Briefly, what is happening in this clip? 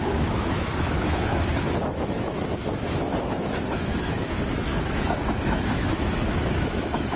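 Norfolk Southern freight train of covered hopper cars rolling past at close range: a steady loud rumble of wheels with rapid clickety-clack over the rail joints.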